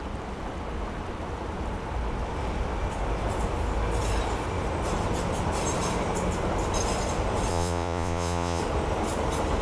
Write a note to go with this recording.
One of a series of sounds collected as part of an MA research project exploring phenomenological approaches to thinking about the aesthetics and stewardship of public space. Deptford Creek - a narrow, sheltered waterway; an inlet and offshoot of London's snaking River Thames - is one of the most biodiverse landscapes for its size in the city, and part of the dwindling 2% of Thames’ tidal river edges to remain natural and undeveloped – a crucial habitat for London’s at-risk wildlife.